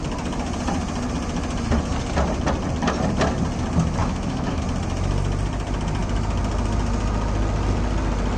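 Diesel engines of a Hyundai 210 crawler excavator and a tractor running steadily. From about two to four seconds in comes a run of knocks and clatters as the excavator's bucket dumps soil and clods into the steel tractor trolley. The low engine hum grows stronger a little after four and a half seconds in.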